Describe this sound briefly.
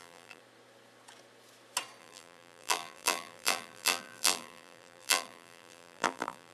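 A steel screwdriver clicking and clinking irregularly against the metal of a stripped-down Briggs & Stratton engine block while prying at a stubborn valve, with sharp metal taps coming singly and in quick clusters.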